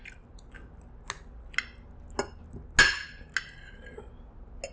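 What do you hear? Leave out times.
Metal spoon and fork clinking and scraping on a ceramic plate while fried chicken is pulled off the bone: a string of sharp clinks.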